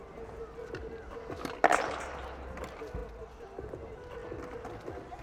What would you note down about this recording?
kids and youngsters practising with scooters, (Sony PCM D50)